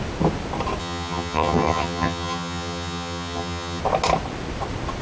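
Scattered light clicks and taps of hands and small bolts working against a plastic engine cover while bolts are fitted on its underside, with a short cluster of clicks about four seconds in.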